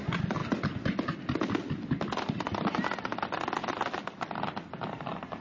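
Fireworks display: a dense, rapid crackle of many small sharp bursts overlapping one another, from crackling stars and comets.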